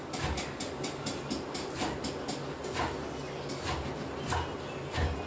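Kitchen knife chopping greens: quick, uneven knocks, about three or four a second, with two louder chops near the end.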